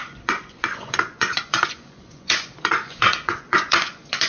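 Spoons scraping and clinking against a metal bowl as food is scooped out: a quick, irregular run of sharp clicks with a short pause about two seconds in.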